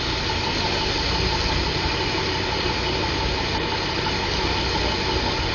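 Steady low rumble of motor-vehicle engines in street traffic, with a faint steady whine above it.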